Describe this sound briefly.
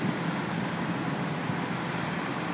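Steady drone of heavy dockside machinery: a constant low hum under an even mechanical rush, with no distinct knocks or changes.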